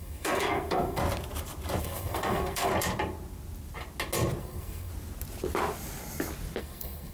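Steel nut driver and screws clicking and knocking against a dryer's sheet-metal bulkhead as the screws are backed out and pulled free: a series of sharp clicks and short rattles.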